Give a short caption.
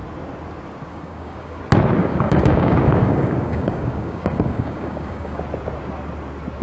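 Aerial firework shells bursting overhead.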